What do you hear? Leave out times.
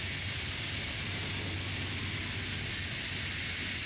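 Freight train passing.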